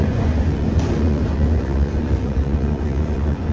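Steady low rumble of a passenger train running, heard from inside the coach.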